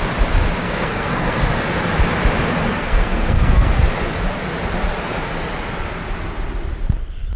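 Ocean surf washing steadily with wind buffeting the microphone. About three-quarters of the way through, the surf hiss cuts off abruptly, leaving low wind rumble and a few soft thumps.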